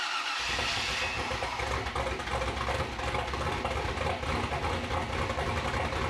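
Old GMC pickup's turbocharged engine being cranked by the starter for about a second, then catching and running at a steady idle. It is the first start after a missing tach signal that would not fire the injectors was fixed.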